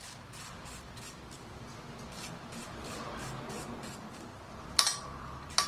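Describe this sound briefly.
Metal hand-tool clicks and clinks as a socket wrench works the bolts of a motorcycle transmission mounting plate.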